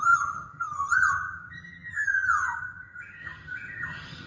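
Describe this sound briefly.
Masked laughingthrush (poksay Hongkong) singing: loud, clear whistled notes that slide up and down, repeated in short phrases with brief pauses between them.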